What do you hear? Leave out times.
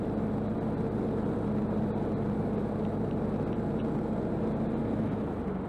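Snowmobile engine running under steady throttle while driving across snow.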